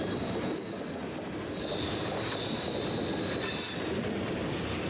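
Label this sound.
freight train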